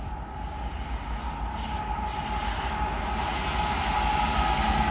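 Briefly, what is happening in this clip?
Union Pacific freight train led by several diesel locomotives approaching and passing close by, growing steadily louder until the locomotives are alongside. A steady high-pitched tone rides over the engine rumble.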